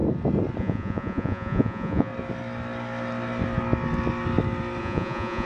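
Early-2000s Bryant heat pump outdoor unit in defrost mode, its reciprocating Bristol compressor running with a steady, really loud hum. Wind buffets the microphone with irregular thumps.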